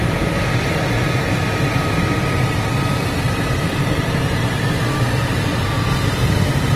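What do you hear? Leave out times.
Steady airflow noise in the cockpit of a PIK-20E motor glider in flight, with faint thin tones coming and going.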